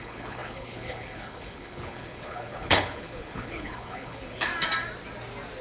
石牌自強市場, Taipei City - Traditional markets
Beitou District, Taipei City, Taiwan, 3 November 2012, 10:19